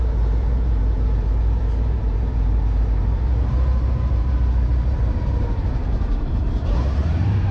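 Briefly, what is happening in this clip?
The M18 Hellcat's freshly rebuilt nine-cylinder radial engine runs loud and steady with the vehicle under way.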